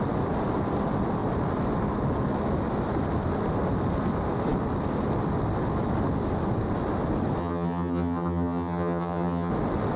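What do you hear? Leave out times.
Paramotor engine and propeller running steadily in flight, mixed with wind rushing over the microphone.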